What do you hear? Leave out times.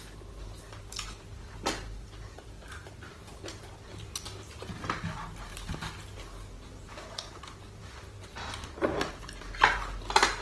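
Fork and knife clinking and scraping against a plate and a skillet while food is cut and eaten, in irregular short clicks that come in clusters.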